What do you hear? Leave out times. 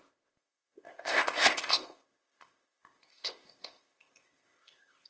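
Plastic rattling and scraping from a round treat-puzzle toy as a cat paws at it and shifts its white balls around the track: two scratchy bursts, a click.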